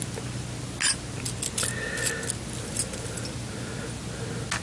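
Thin flat metal lock-picking tools clinking against each other as they are shifted about in a hand: scattered light metallic clicks and chinks, the sharpest about half a second in.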